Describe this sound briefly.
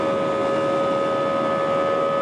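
Airbus A320's IAE V2500 turbofan engines at takeoff power, heard from inside the cabin: a loud steady roar.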